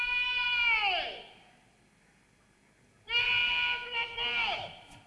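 A voice shouting long drawn-out drill words of command, each held on one high note and dropping away at the end: one at the start and a second about three seconds in.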